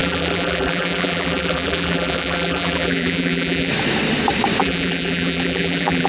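Steady rush of a waterfall, with light, ringing wooden knocks in the second half: three close together, then a quick run of about six, as a hollow wooden mortar is tapped to shake ground spice out onto a wooden board.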